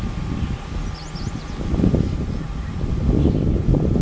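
Wind buffeting the microphone in an uneven low rumble, with two or three faint bird chirps about a second in.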